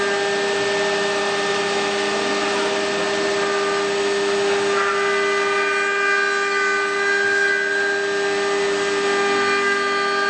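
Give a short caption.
Eight-spindle, four-axis CNC wood router running, its spindles giving a loud, steady multi-tone whine while carving wooden blanks on the rotary axes.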